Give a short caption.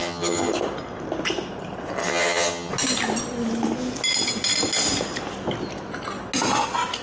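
Chopsticks clinking and scraping against a ceramic bowl as noodles are picked up and slurped.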